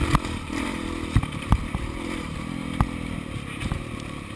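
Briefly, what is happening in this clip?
Dirt bike engine revving up and down as the rider accelerates and backs off, swelling loudest several times. Many sharp knocks and clatters from the bike over rough trail ground run through it.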